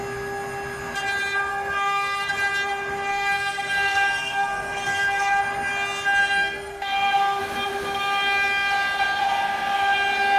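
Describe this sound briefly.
CNC router spindle whining at a steady high pitch while its spinning bit carves grooves into a wooden panel.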